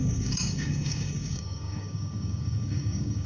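A single light metallic clink from a stainless steel bowl about two-thirds of half a second in, with a fainter tick near the end, over a low steady background rumble.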